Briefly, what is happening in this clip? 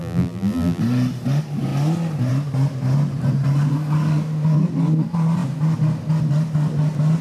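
Modified Suzuki Samurai 4x4's engine revving hard in quick surges as it claws up a muddy slope.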